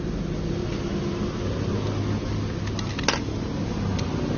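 Pressure washer quick-connect fittings and nozzle tips handled by hand: a quick cluster of sharp clicks about three seconds in and a single click about a second later, over a steady low hum.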